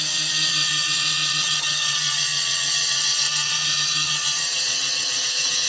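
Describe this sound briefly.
Angle grinder running with its abrasive disc grinding the steel of a rusty axe head: a steady motor whine over a harsh, hissing grind.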